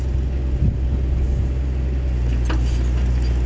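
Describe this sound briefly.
Heavy diesel construction machinery running with a steady low drone.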